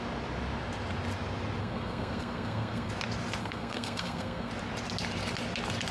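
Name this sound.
seed packet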